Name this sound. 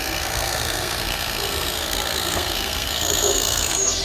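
ambience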